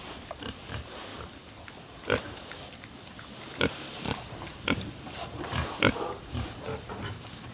Soundscapes > Nature
Pigs grunt and oink
Recorded in a farm at Ourches village (Drome, France) with a stereo microphone audiotechnica BP4025. Enregistré à Ourches dans la Drôme (France) avec un micro stéréo audiotechnica BP4025.
oink, cochon, farm, pig